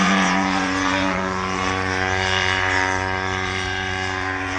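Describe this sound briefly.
Propeller engine of a Fokker aerobatic plane droning overhead, its pitch rising and falling as it climbs and dives through its manoeuvres.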